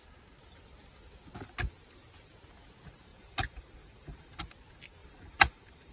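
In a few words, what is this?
digging tool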